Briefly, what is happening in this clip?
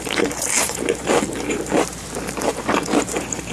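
Crisp toasted sandwich bread crackling close to the microphone as fingers tap and handle the crust.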